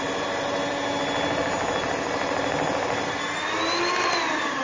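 Electric hand mixer with dough hooks running as it kneads a rye-wheat dough, a faint steady motor whine. The pitch rises slightly about three seconds in, then sinks away near the end.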